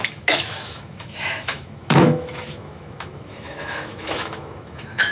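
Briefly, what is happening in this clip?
Scattered small clicks and knocks of things being handled and set down on a kitchen counter.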